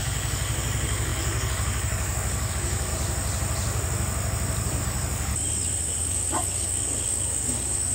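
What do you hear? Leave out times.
Farmyard chickens clucking and giving short falling peeps now and then, over a steady high insect whine.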